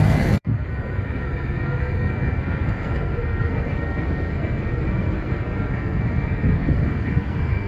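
A loud low rumble that cuts off abruptly about half a second in. Then a railroad grade-crossing warning bell rings steadily while the crossing signals flash and the gate arm lowers for an approaching train, over a low background of wind noise.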